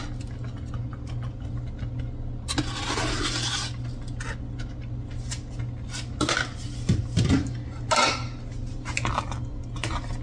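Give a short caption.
A plastic rice paddle scoops chocolate drink powder from a plastic canister and stirs it in a glass pot. There are irregular sharp taps and clicks and several brief scraping, rustling strokes.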